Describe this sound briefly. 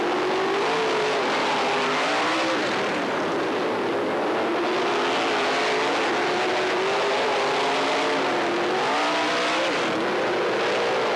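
Several oval-track race car engines running together at racing speed, their pitch rising and falling continually as the cars pass and work through the turns.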